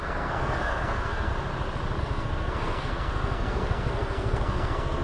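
Kymco Xciting S400i maxi-scooter's single-cylinder engine running at low speed, under a steady low rumble of wind and road noise on the rider's helmet-mounted camera.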